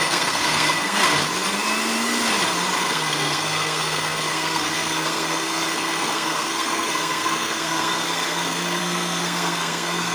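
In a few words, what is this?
blender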